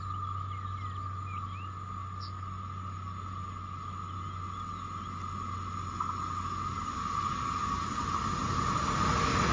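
Bombardier Talent 2 electric multiple unit approaching on the line, its running noise growing louder over the last few seconds, over a steady high whine.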